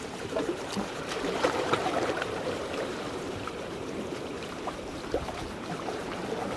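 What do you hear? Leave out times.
Seawater washing and sloshing among the concrete tetrapods of a breakwater.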